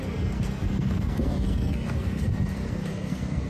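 Street traffic with wind buffeting the microphone in an uneven low rumble, and faint voices in the background.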